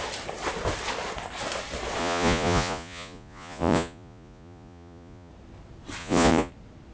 taking off a coat and tossing it on the ground
A sequence involving taking a coat and then lazily tossing it on the floor. Recorded with a ZOOM H2N.